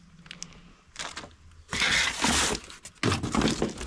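Cardboard box and plastic-bagged contents being handled: a rustle about two seconds in, then a run of knocks and rustles as items are pulled out of the box.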